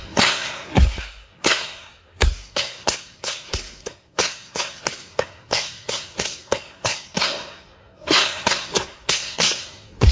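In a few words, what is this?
whip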